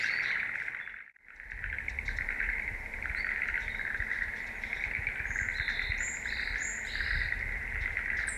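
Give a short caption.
Small songbirds giving scattered high, sweeping call notes over a steady, dense buzzing chorus of insects.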